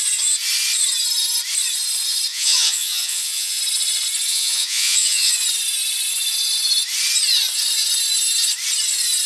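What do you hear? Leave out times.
Angle grinder with an abrasive disc grinding broken cast iron, prepping the joint for welding. Its high-pitched whine dips and rises as the disc bites into the metal and eases off, with a steady grinding rasp.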